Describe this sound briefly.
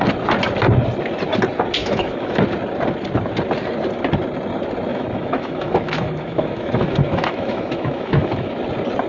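Irregular clicks, taps and knocks of hands working on an opened washing machine: wires and hard plastic housing parts being handled and fitted back together, over steady background noise.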